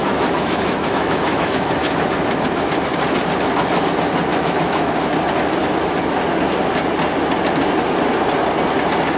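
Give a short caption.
Victorian Railways R-class 4-6-4 steam locomotive R766 working its train past: a steady running noise from the engine and carriages.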